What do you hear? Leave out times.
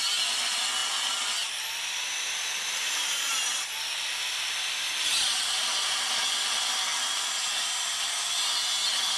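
Angle grinder with a cut-off wheel cutting through the aluminium bell housing of an old Volkswagen transmission case: a loud, steady, high-pitched grinding. A few times the wheel comes off the cut and the motor's pitch rises briefly before it bites again.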